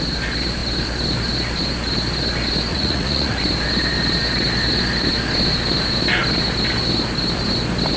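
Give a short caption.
Crickets chirring: a continuous, finely pulsing high trill, with a steady low hum beneath.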